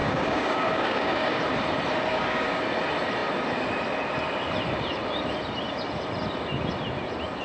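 Double-deck regional passenger train rolling past on the line, a steady running noise that slowly fades as the last cars move away.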